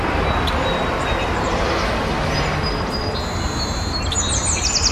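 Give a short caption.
Outdoor nature ambience.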